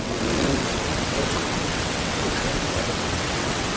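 Steady, even background hiss with no distinct events in it.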